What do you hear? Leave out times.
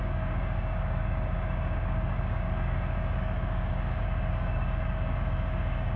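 An engine idling steadily: a constant low hum with a steady whine above it.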